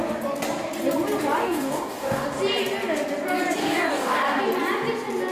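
Overlapping voices of children talking among themselves in a classroom, with no single clear speaker.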